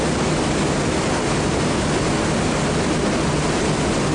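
Steady rushing of the underground Kotlovka river's water inside its collector tunnel, an even loud noise with no breaks.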